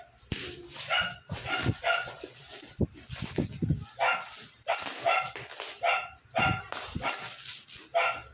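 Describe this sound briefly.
A dog barking again and again in runs of short, fairly high-pitched barks, with pauses between the runs. Underneath, plastic wrapping crinkles and crackles as a parcel is cut open by hand.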